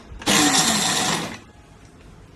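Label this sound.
electric grinder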